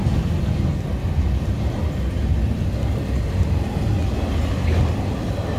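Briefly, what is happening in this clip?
Norfolk Southern intermodal freight train rolling past, a loud, steady low rumble of wheels on rail.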